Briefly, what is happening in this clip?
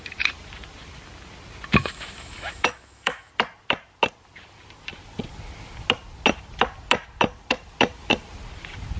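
Axe chopping into a fallen dead tree trunk.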